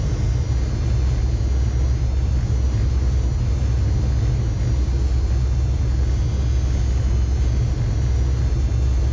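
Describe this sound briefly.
Electric locomotive cab at speed: a steady low rumble of the running train.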